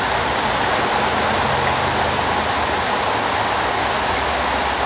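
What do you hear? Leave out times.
Steady rush of water through a creek tailwater below a dam.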